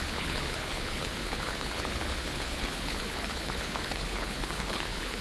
Taomi Ln., Puli Township, Taiwan - Thunderstorm
Walking in a small alley, Thunderstorm, The sound of water streams